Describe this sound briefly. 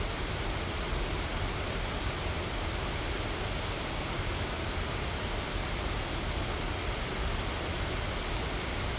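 Stroudwater Falls: river water spilling over a low dam and rushing over the rocks below, a steady, unbroken rush.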